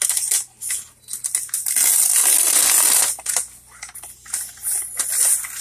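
Paper towel crinkling and tearing as it is peeled by hand off a microwave-baked tapioca and arrowroot starch brick, in many small crackles, densest from about two to three seconds in.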